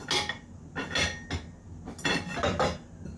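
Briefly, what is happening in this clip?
Steel slide bar being worked into the tube of an all-metal pinball playfield rotisserie frame: a string of sharp metal clanks and knocks.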